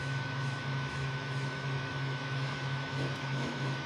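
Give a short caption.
Creality Ender 3 V2 3D printer printing in PLA: its stepper motors give a pulsing low hum as the print head and bed move, over a steady high whine.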